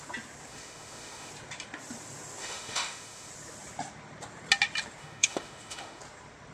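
Scattered metallic clinks and scrapes of hand tools working in stony soil, with a quick cluster of sharp clinks about four and a half seconds in. Under them runs the steady low hum of a mini excavator's engine.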